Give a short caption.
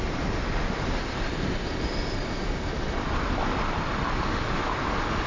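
A car driving, heard from inside: a steady low rumble of engine and tyre noise on the road.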